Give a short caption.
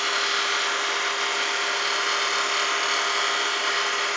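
Grizzly wood lathe spinning a wooden cylinder fast while a turning tool takes a light shear cut across it.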